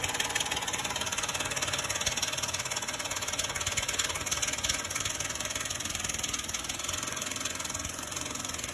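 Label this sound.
impact wrench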